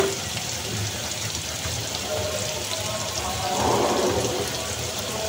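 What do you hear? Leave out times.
Chopped onions, garlic and green chilies frying in oil in a pan: a soft, steady sizzle with fine crackles.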